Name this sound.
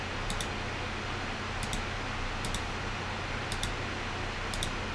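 computer mouse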